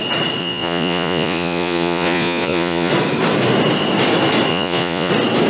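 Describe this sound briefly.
New York City Subway train moving along an underground station platform. The wheels click rapidly over the rail joints.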